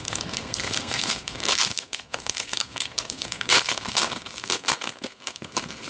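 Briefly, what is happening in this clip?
A Topps Heritage baseball card pack wrapper being torn open by hand, crinkling and tearing in a continuous run of small crackles.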